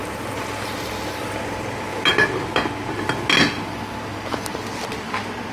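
Glass pot lid clinking against the rim of a metal cooking pot several times as it is set back on, the loudest strike about three and a half seconds in, over a steady hiss and low hum.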